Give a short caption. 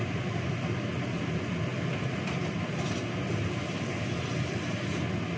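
Steady rushing background noise with a low hum, unchanging throughout.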